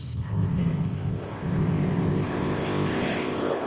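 Sony LCD TV's speakers coming up as the volume is raised: a steady noisy rush over a low hum, louder in steps about a second in and again about two seconds in.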